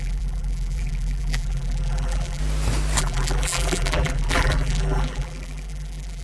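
A steady low electrical hum with faint short high beeps in small groups. About two seconds in, rustling and knocking of handling join it, loudest a sharp click about four seconds in. The hum cuts off about five seconds in.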